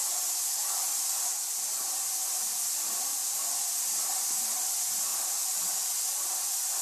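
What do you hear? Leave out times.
Airless paint sprayer spraying emulsion as a sealing coat onto new plaster.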